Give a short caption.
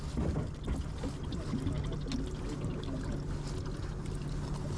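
Wind on the microphone over a steady low hum, with a few short knocks and rattles as hands dig through a plastic minnow cooler for bait.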